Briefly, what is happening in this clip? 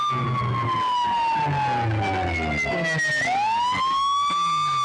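A siren effect in a competition DJ track, played at full volume through a large outdoor speaker system.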